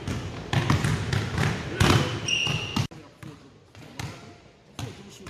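Basketballs bouncing on a hardwood gym floor in repeated dribbles, with two short squeaks of sneakers on the court. Everything turns quieter about halfway through.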